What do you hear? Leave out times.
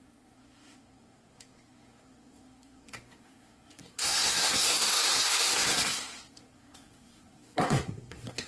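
Cordless screwdriver whirring in two short runs.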